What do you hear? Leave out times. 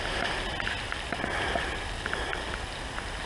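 Low wind rumble on an action camera's microphone, with scattered faint clicks.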